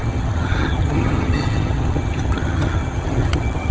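Steady low rumble of outdoor background noise, with a sharp click about three and a half seconds in.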